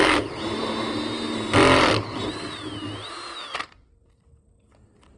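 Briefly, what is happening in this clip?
Cordless drill spinning a hole saw through the top of a plastic 55-gallon drum, running steadily with a high whine.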